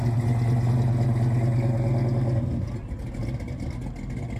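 Classic Chevrolet Chevelle's engine running with a deep, steady rumble as the car rolls slowly past, easing off in level a little under three seconds in.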